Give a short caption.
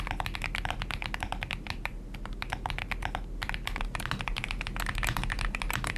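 Continuous fast typing on a Monsgeek M1W aluminium mechanical keyboard fitted with modded KTT Kang White linear switches on two-stage springs, with a polyfill mod inside the case. It makes a dense patter of keystrokes with a few brief pauses.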